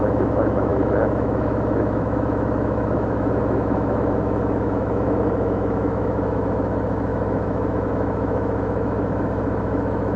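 Cruiser motorcycle engine running steadily at low riding speed, a low, even engine note with fine regular firing pulses.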